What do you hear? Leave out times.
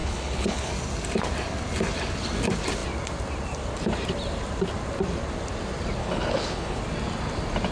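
Large kitchen knife slicing bell pepper on a wooden cutting board.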